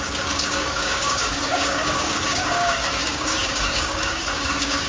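Steady rain falling on a concrete yard and its puddles, an even hiss of water that does not let up.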